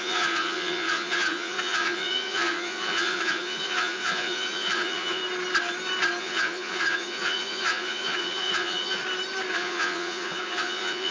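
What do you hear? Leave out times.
Vitamix blender motor running steadily at high speed, grinding thick hazelnut spread with the tamper pressed in, a steady whine with many short irregular knocks.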